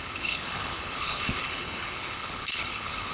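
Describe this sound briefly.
A few faint clicks and ticks from handling a baitcasting reel and rod.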